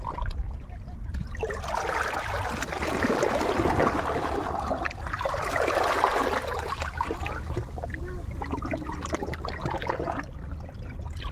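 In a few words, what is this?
sea waves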